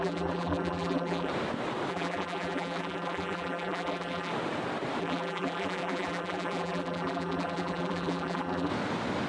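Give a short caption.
Rushing mountain water, a steady, even rush with no breaks.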